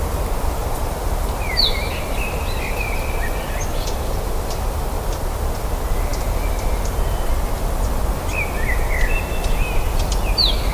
Nes Harim, Israel - Lazy spring noon time - sunny, wind comes and goes, some birds and insects active
Lazy spring noon time at a vineyard hidden between the mountains - its sunny and hot, wind comes and goes, some birds and insects are active. it seems like the world was resting for a moment. Recorded with Roland R-05.
9 April 2022, 12:49